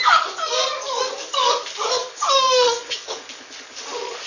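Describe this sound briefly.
Labrador retriever puppy whining and whimpering in a string of short, high cries.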